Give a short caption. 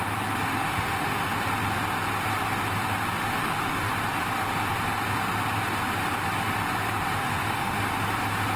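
Steady in-flight noise of a small airplane heard from a wing-mounted camera: an even rush of airflow over the camera, with the low, constant drone of the engine and propeller beneath it.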